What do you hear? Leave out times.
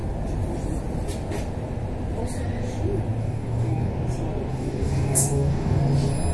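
Cabin noise of a moving electric tram.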